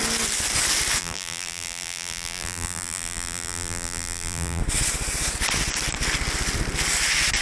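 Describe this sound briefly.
Dry cat food rattling in a rustling bag and being scattered, with sharp clicks and rustles that swell and fade in repeated bouts.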